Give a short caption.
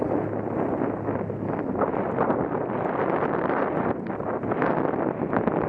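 Wind rushing over the microphone of a camera on a moving gravel bike, with the tyres rolling over a dirt path and frequent small rattles and knocks as the bike goes over bumps. A steady low hum runs underneath.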